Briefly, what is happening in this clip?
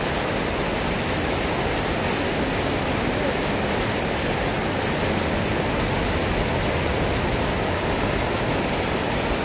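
Shallow mountain stream running over rocks, a steady rushing water noise that does not change.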